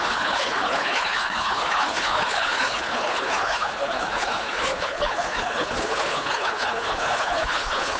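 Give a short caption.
Continuous laughter from many people, a steady dense crowd laugh with no single voice standing out.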